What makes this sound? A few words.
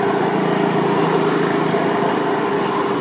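background noise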